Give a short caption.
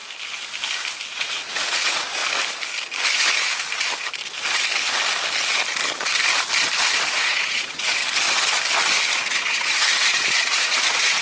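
Skis scraping and carving on groomed piste snow.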